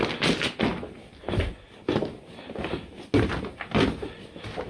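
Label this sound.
footsteps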